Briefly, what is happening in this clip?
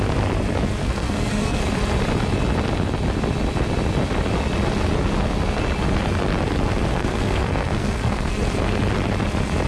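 3DR Solo quadcopter's electric motors and propellers whirring in flight, heard close up from the drone's own camera.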